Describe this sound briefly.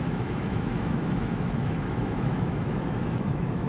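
Steady road and engine rumble inside a car's cabin while cruising on a highway.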